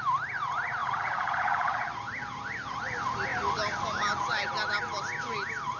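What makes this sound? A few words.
siren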